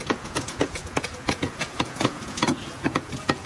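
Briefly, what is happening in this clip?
Heavy meat cleaver chopping mutton on a wooden log chopping block.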